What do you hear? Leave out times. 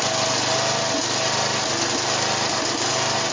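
Snapper SR1230 rear-engine rider's Briggs & Stratton engine being started. It turns over in a few sharp strokes, catches and runs steadily.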